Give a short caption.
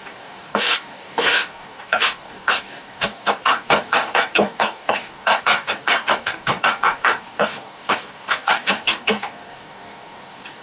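Chef's knife mincing garlic on a wooden cutting board.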